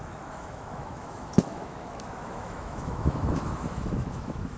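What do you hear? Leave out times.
A golf iron striking a ball off a driving-range mat.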